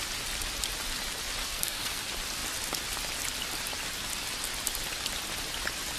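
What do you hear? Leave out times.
Steady rain falling, an even hiss with scattered sharper ticks of single drops landing.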